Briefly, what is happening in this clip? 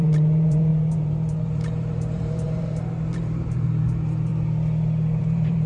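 BMW E90 M3's 4.0-litre V8 running at a steady cruise, a loud, even low drone heard from inside the cabin.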